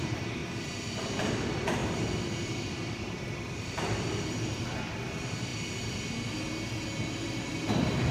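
Steel-plate flipping machine running as its arms turn a large welded plate: a steady mechanical drone with a high whine over it, shifting in tone a few times and growing louder near the end.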